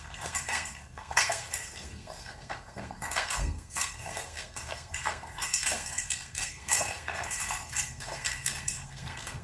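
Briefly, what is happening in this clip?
French bulldog eating fast from a stainless steel bowl: a dense run of irregular clicks and clinks of its mouth and food against the metal bowl.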